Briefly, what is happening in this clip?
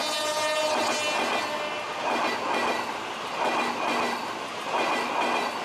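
Passenger train coaches passing close at speed.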